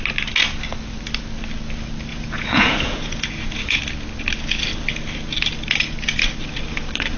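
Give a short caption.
Small clicks, taps and scrapes of a screwdriver and copper wire being worked onto the terminal screws of a plastic switch board, over a steady low hum.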